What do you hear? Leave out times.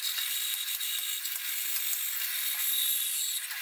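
An electric drill in a wooden drill-press stand running and boring into a small wooden piece.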